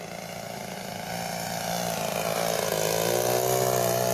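Engine and propeller of a radio-controlled de Havilland DH.60 Moth floatplane model in flight. The steady buzz grows louder as the model comes closer, and its pitch sags briefly about three seconds in.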